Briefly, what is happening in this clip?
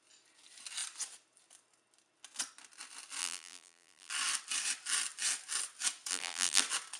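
Knife sawing through a styrofoam ball, back-and-forth cutting strokes in several bursts.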